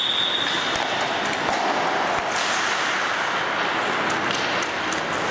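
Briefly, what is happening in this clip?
Ice hockey practice on the rink.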